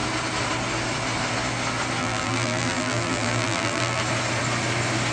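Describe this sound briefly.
1918 Mulliner-Enlund metal lathe running under power with its chuck spinning, giving a steady mechanical whir over a constant low hum.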